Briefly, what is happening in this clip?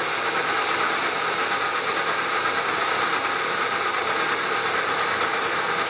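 Vertical milling machine running steadily while a center drill spot-drills and countersinks a ring of holes in the part, with a steady whine over a hiss.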